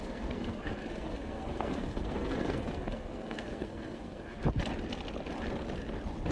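Mountain bike riding fast down a rough dirt trail: a steady rumble and rattle of tyres and bike over the ground, with one sharp knock about two-thirds of the way through.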